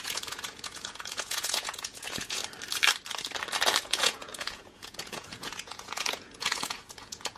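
Wrapper of a Diramix Lamincards trading-card pack crinkling in the hands as it is torn open and the cards are slid out: a run of irregular rustles and crackles.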